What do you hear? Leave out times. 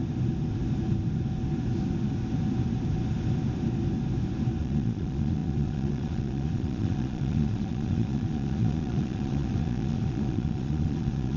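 Steady cabin noise inside a Boeing 777-300ER in flight: the rumble and rush of airflow and its GE90-115B engines, with a faint steady whine.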